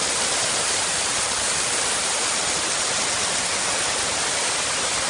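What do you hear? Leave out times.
Steady, loud hiss of a steam jet from the steam gun of an LPG-fired mobile steam car wash machine, directed at a car wheel.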